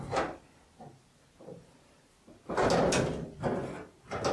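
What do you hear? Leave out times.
Dryer's metal front panel being pried loose from its clips: a few light knocks.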